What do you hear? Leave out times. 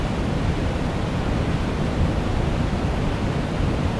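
Heavy torrent of water rushing through open harbour sluice gates, released to scour the channel, a steady, loud churning.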